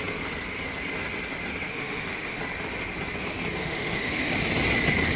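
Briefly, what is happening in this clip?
KitchenAid mini food chopper's motor running as it grinds pitted dates into a paste.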